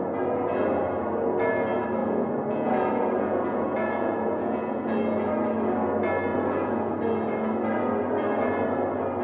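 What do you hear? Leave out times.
Full peal of the Domtoren's large swinging church bells, hand-rung and heard from inside the bell chamber: many bells striking in an overlapping, irregular rhythm.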